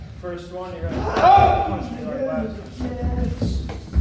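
Voices in a large hall, with one loud shout (a kihap) about one and a half seconds in and a few thuds of strikes or feet on the mats.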